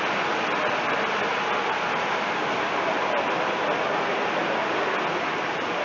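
Steady, dense hubbub of an exhibition hall crowd, many voices blending into a constant wash with no words clear.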